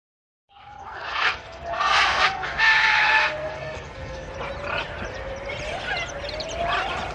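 A stick broom swishing across a concrete yard in short strokes, starting about half a second in, with birds calling in the background.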